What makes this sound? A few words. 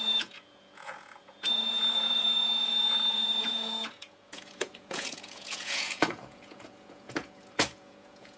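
stepper motor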